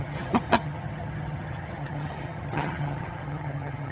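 A man's short laugh, a couple of quick breathy bursts, followed by a steady low background rumble.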